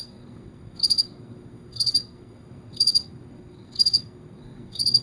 Sound effects > Animals
Zoom H1n, recorded in Colorado, Cricket recording